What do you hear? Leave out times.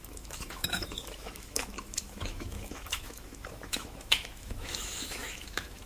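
Close-miked eating: chewing and mouth noises, with a few brief slurps of spicy instant noodles and soft clicks of fingers working rice on a steel plate.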